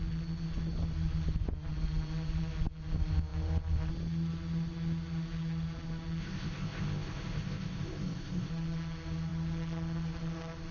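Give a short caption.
Electric quadcopter's motors and propellers buzzing steadily in flight, heard close up from the onboard camera, with a low rumble beneath.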